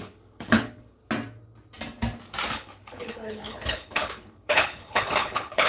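Kitchen clatter: dishes and metal utensils clinking and knocking, with a run of irregular sharp clacks and scrapes.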